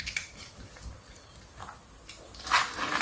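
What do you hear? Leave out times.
A cat crunching dry kibble, in irregular bouts of sharp crunches and clicks with short pauses between them.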